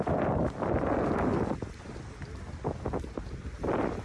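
Wind buffeting the microphone in irregular gusts, loud for the first two seconds and then easing off.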